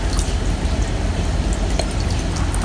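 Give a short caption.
Winter rain dripping: scattered single drops tick at irregular intervals over a steady low rumble.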